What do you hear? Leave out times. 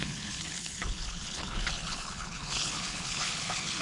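Steak sizzling in butter and rosemary in a cast-iron skillet, with a few light clicks as a spoon bastes it in the tilted pan.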